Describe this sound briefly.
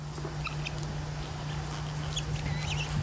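Guinea fowl foraging, giving faint short chirps and peeps scattered through, over a steady low hum.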